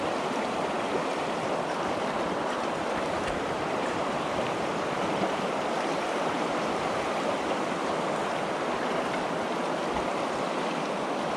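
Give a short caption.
The Najerilla river's current rushing steadily, an even unbroken sound of flowing water.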